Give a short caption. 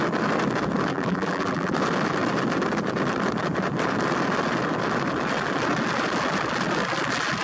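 Steady rushing noise aboard a moving Seastreak passenger ferry.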